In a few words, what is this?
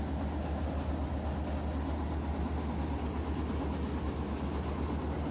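combine harvester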